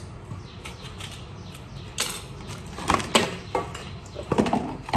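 Kitchen clatter while vegetables are being cut: a series of irregular sharp knocks and taps of utensils being handled, bunched in the second half.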